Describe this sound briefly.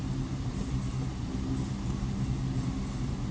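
A steady low mechanical hum.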